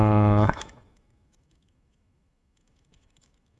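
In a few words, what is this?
computer keyboard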